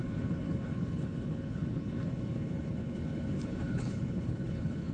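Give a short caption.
Steady cabin noise of a Boeing 737 Next Generation airliner climbing after takeoff, heard from a window seat: a dense low rush of airflow and CFM56-7B engines running at climb power, with a few steady whining tones over it.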